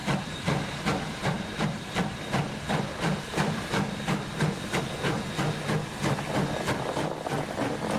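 Steam locomotive No. 7 chuffing as it approaches and draws alongside, about three exhaust beats a second over a steady hiss of steam escaping at the cylinders. Near the end the beats blur into a more even hiss and rumble as it comes level.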